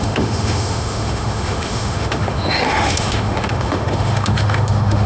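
Hands working a new rubber radiator hose onto its fitting in a car's engine bay: scattered light clicks and knocks, with a brief squeak about two and a half seconds in, over a low steady hum.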